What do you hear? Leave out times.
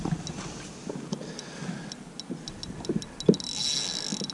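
Spinning reel ticking irregularly while a hooked bream is played on light line, with a few soft knocks.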